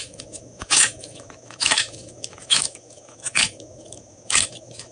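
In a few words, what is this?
slime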